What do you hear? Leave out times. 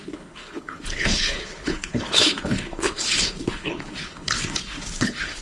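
A person chewing a mouthful of rice and meat close to the microphone, with irregular smacking and clicking mouth sounds.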